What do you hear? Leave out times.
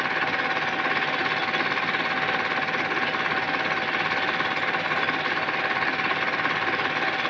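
Home-movie film projector running: a steady, rapid mechanical clatter of the film-advance mechanism over the even hum of its motor.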